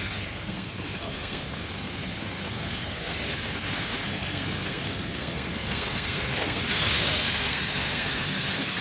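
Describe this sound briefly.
Steady hissing din of wok-casting machines on a foundry floor, with a low machine hum underneath. The level steps up and down a few times.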